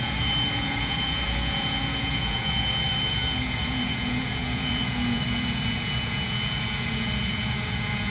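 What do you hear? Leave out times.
A B-29 Superfortress's four Wright R-3350 radial engines running steadily as the bomber taxis, heard from inside the cockpit. A constant high whine sits over the engine noise, and the engine note drifts slightly in pitch.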